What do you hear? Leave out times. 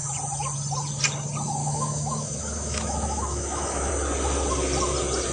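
Dusk chorus of insects: a steady high-pitched trilling.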